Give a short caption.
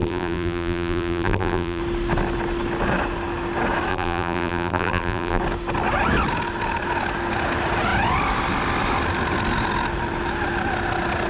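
1/8-scale electric RC truggy driving over a wet road, heard from a camera on board: its motor whines, rising and falling in pitch with the throttle, over tyre and road noise.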